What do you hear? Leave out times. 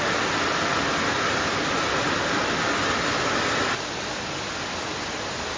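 Steady hiss of spray jets playing over a Land Rover Defender body in a water-spray test booth.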